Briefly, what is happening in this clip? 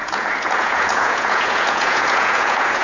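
Audience applauding: dense, steady clapping that starts a moment in.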